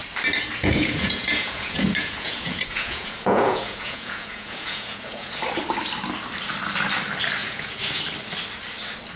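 Clinks and knocks of glass and dishes on a table, with one loud knock about three and a half seconds in, then juice poured from a large glass jar into a drinking glass, the pour rising in pitch as the glass fills.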